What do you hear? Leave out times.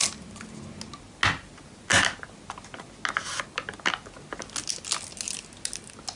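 Plastic packaging being handled: rustling as a drink straw is unwrapped and pushed into a plastic cup's sealed lid.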